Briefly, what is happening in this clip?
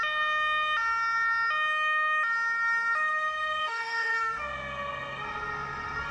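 German fire-engine two-tone sirens (Martinshorn) sounding together, with their alternating high and low notes.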